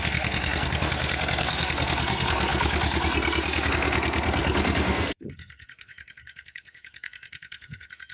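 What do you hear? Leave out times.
Massey Ferguson tractor's diesel engine running steadily as the tractor drives toward the listener, growing gradually louder as it comes closer.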